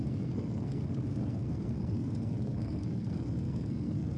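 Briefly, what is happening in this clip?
Jet airliner landing, heard from inside the cabin: a steady engine rumble.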